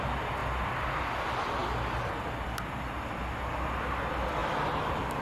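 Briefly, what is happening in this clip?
Jet engines of a four-engine jet airliner running as it rolls along the runway.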